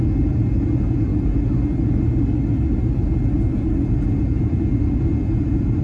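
Steady low roar inside the cabin of a Boeing 757-300 on approach, engine and airflow noise heard from a window seat beside the wing, with a faint steady high tone above it.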